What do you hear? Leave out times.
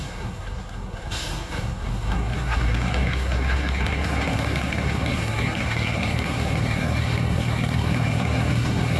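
Dump truck's diesel engine revved up and held steady to drive the hydraulic hoist as the loaded bed tips and the soil slides out.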